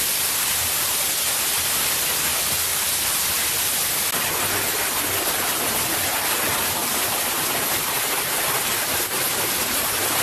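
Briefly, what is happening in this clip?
Steady rushing of water in a cave passage, an even hiss with no rhythm.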